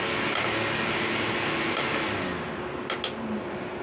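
AC Infinity Cloudray S6 6-inch clip-on fan running with a steady airflow hiss and faint hum while its control is clicked four times: about half a second in, at two seconds, and a quick pair near three seconds. The airflow gets quieter after the second click as the fan is turned down.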